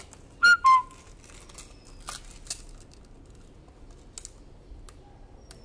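Two short, loud whistle-like chirps about half a second in, the second lower and falling in pitch. Light clicks and crinkles of jewellery and plastic packaging being handled follow.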